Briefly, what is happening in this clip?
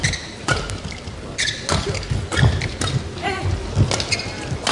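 A fast badminton doubles rally.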